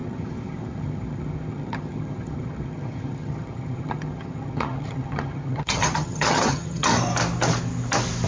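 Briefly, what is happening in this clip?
Vacuum suction-cup glass lifters being set on a window pane, a few single sharp clicks over a steady low hum.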